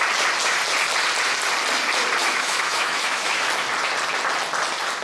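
Audience applauding, loud from the start and easing slightly near the end.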